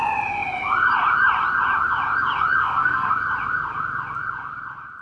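Police car siren starting abruptly with a falling tone, then switching to a fast yelp that sweeps up and down about two to three times a second. It fades near the end and then cuts off.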